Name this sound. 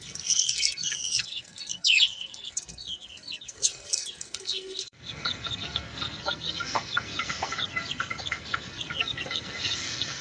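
chickens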